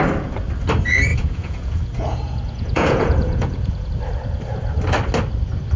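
Sheet-metal roof panel knocking and rattling against a steel tube frame as it is lifted and shifted into place: a few sharp clanks, the loudest about two and a half seconds in, then a quick pair past the middle.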